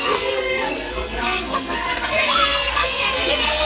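A crowd of excited schoolchildren shouting and cheering all at once, many high voices overlapping.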